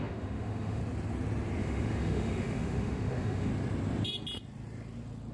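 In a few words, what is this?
traffic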